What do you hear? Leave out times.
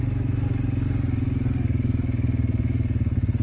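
Kymco MXU 250 quad bike engine running while riding over sand.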